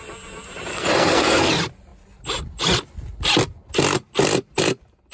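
Cordless drill-driver driving a long screw through a plastic outlet box into vinyl siding: one steady run of about a second, then about seven short trigger bursts as the screw is snugged down.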